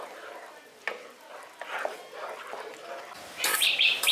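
Wooden spatula stirring thick milk and milk powder in a nonstick kadai, with soft scrapes and a few light taps against the pan, under faint background voices. About three and a half seconds in, a loud run of short, sharp, high-pitched sounds begins.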